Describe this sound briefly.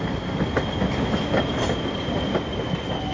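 An English Electric Class 40 diesel locomotive running under power, its turbocharger whistle holding one high steady note over the low engine rumble.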